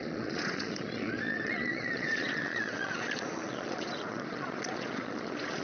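Steady wash of lake water around a swimming Jack Russell terrier, with one drawn-out, wavering high-pitched cry lasting about two seconds, starting a little over half a second in.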